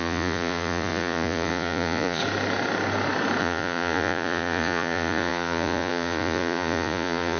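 Aquarium equipment running: a steady hiss with a low hum that pulses a little more than once a second.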